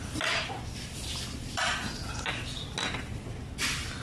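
A clear plastic jar and its screw lid being handled: about five short plastic knocks and clatters spread over four seconds, the first the loudest.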